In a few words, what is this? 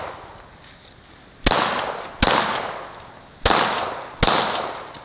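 pistol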